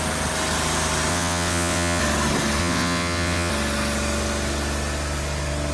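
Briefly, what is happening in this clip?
A 2005 GMC C7500 bucket truck's engine runs steadily, with a steady high whine from the hydraulics working the raised dump bed.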